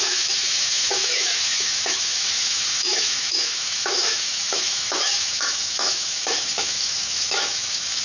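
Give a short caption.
Sliced onions and green chillies frying and sizzling in a metal wok, with a metal spatula scraping and clinking against the wok as they are stirred.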